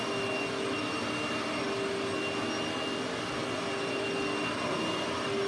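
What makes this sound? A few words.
vacuum cleaner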